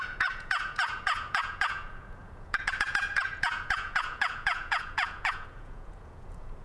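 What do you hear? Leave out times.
Turkey box call worked in hen yelps.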